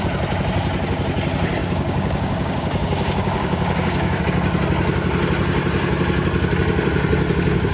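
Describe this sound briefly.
An engine running steadily at a constant speed, with an even, rapid pulsing.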